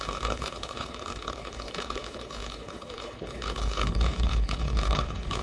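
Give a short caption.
Passenger train running at speed, heard from inside the moving coach.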